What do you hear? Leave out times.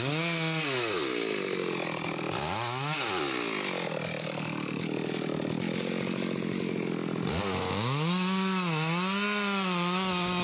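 Stihl MS 382 two-stroke chainsaw cutting into a thick teak trunk. The engine's pitch drops and recovers again and again as the chain bites.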